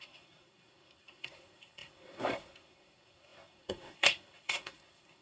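Light handling noise: a few scattered clicks and knocks as a metal depth-stop rod and the power cord are handled in a hard plastic tool case, the sharpest click about two-thirds of the way through.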